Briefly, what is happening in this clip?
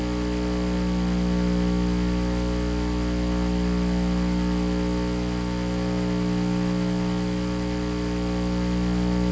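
Steady electrical mains hum on the sound feed.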